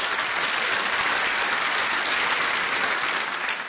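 Theatre audience applauding steadily, easing off near the end.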